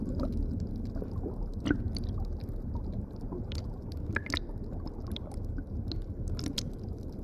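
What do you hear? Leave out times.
Underwater reef ambience.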